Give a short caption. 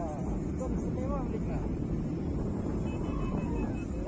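A moving vehicle's engine and road noise, steady throughout, with people's voices heard in short bursts several times over it.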